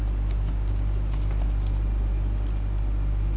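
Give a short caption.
Typing on a computer keyboard.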